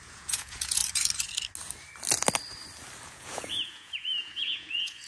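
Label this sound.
bird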